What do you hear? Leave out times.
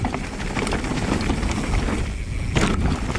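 Mountain bike rolling fast down a dirt trail covered in fallen leaves: tyres rolling over dirt and leaves, with wind on the microphone swelling as speed builds. A few sharp knocks as the bike hits bumps.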